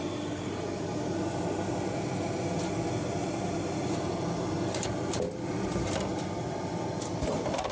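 Steady whirring of a fan or blower running, with a handful of light clicks and taps from about halfway through as thin laser-cut plywood pieces are lifted off the laser's metal honeycomb bed.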